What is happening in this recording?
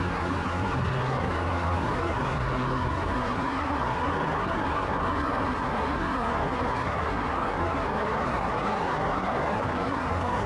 City streets from far away
Recorded from a window. You hear noises from the city, mostly the sound from cars on big street.
Recorded in Genoa, Italy.
field, ambient, field-recording, noise, ambiance, atmo, Italian, atmos, streets, city, town, recording, car, traffic, general-noise, Italy, street, atmosphere, down-town, background, soundscape, cars, ambience, background-sound, atmospheric